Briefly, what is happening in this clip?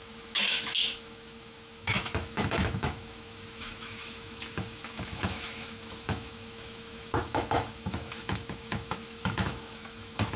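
A wooden slotted spatula stirring flour into frying onions in a nonstick skillet, with irregular scrapes and clacks against the pan over a light sizzle.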